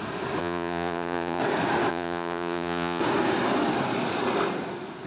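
Passenger train passing close by at speed: a loud rush of wheels on rails that builds over the first two seconds, holds, and fades in the last second.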